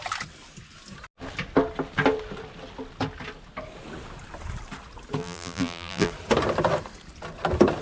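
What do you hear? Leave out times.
Water splashing and trickling in uneven short strokes.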